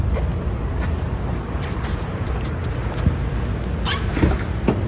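Low, steady rumble of handling noise from a handheld camera being carried, with a few sharp knocks between about four and five seconds in.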